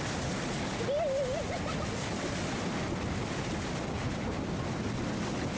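Wind buffeting the microphone over the steady rush of water past a moving boat's hull, with the boat's motor running underneath. A short wavering voice-like sound rises and falls about half a second in.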